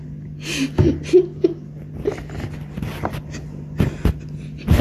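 Scattered soft pops and clicks of silicone bubbles being pressed on a pop-it board game, with brief rustles of handling.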